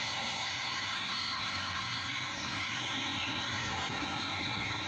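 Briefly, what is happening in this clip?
Freight train of container wagons rolling past and moving away.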